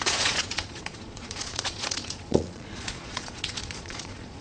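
Brown kraft packing paper crinkling and rustling as it is unwrapped from a plant, densest at the start, with scattered crackles after. A short dull thump about two and a half seconds in.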